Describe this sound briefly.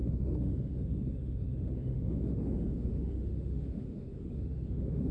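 Loud, gusting rumble of wind on the microphone aboard a fishing boat at sea, with the boat's engine running low underneath. A faint high whine wavers up and down through it.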